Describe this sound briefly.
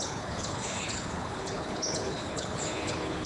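Outdoor ambience.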